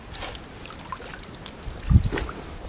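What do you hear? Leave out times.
Shallow creek water splashing and sloshing in irregular bursts, as if disturbed by wading or moving rocks, with a few dull thuds.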